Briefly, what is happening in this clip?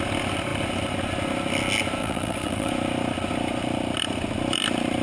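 Dirt bike engine running under load as the bike laps a dirt track, revving up and down, heard from a camera mounted on the bike.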